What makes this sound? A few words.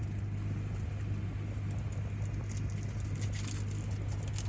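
card pack wrapper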